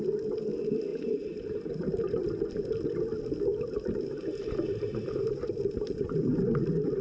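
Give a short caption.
Underwater recording through a dive camera's housing: the muffled rumble and gurgle of a scuba diver's exhaled regulator bubbles and moving water, swelling in surges a few times over a steady low wash.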